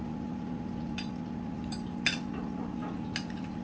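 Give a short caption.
A kitchen utensil clinking against cookware in a handful of separate knocks.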